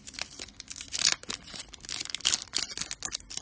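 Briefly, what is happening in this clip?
Trading-card pack wrappers being torn open and crinkled by hand, an irregular run of tearing and crackling.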